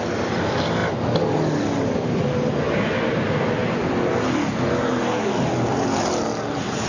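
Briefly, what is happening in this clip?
A pack of speedway super saloon race cars racing on a dirt oval, several engines revving up and down together as they lap and pass, without a break.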